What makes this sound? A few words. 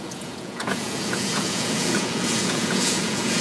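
freight train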